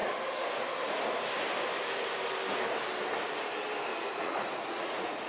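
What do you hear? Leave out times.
Electric commuter train running on the rails: a steady rumble and hiss of the wheels with occasional clacks over the rail joints.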